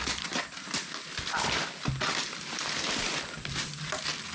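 Shovels and hoes chopping and scraping into soil while ground is levelled by hand. Irregular sharp strikes come roughly twice a second, with gritty scraping between them.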